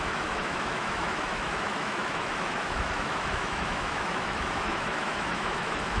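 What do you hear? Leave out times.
Steady, even outdoor hiss with a few brief low rumbles of wind on the microphone; no bird calls or bill-clattering.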